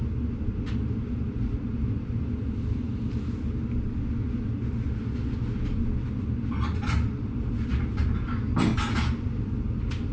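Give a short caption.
Steady low mechanical rumble.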